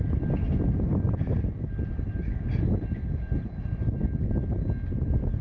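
Freight wagons of a diesel-hauled train rolling past, with a heavy rumble and irregular clicks and clanks from the wheels on the track. A faint steady high whine runs underneath.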